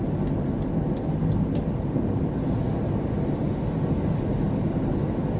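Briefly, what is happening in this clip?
Steady engine hum and tyre road noise inside a car's cabin while driving along an expressway.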